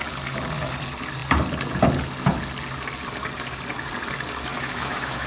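Stew simmering in a pot on a gas burner: a steady bubbling hiss, with three sharp knocks about one and a half seconds in.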